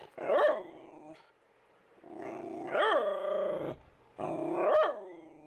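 Small dog vocalizing three times in whining, grumbling calls that each rise and fall in pitch, the middle one the longest: attention-seeking, wanting up on a lap.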